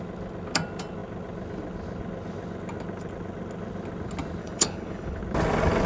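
John Deere 3039R compact tractor's diesel engine idling steadily. Two sharp clicks, one about half a second in and one near the end, come from stop collars being snapped onto the mower's hydraulic lift cylinder.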